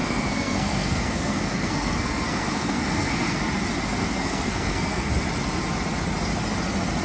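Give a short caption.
Helicopter engine and rotor noise, a loud steady rush.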